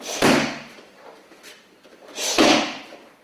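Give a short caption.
Kicks landing one after another on hand-held karate kick pads.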